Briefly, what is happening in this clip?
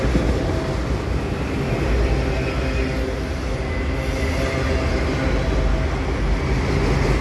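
Freight train of autorack cars rolling past at close range: a steady, loud rumble of steel wheels on rail, with a thin wheel squeal running through it.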